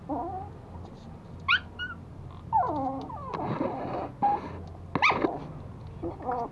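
Toy Pomeranian puppies play-fighting, letting out short high yelps and whines, with a sharp squeal about two seconds in and a louder one past five seconds.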